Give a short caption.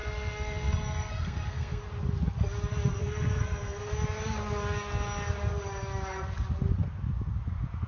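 Electric motor of a radio-controlled mini eco racing boat whining as it runs in bursts.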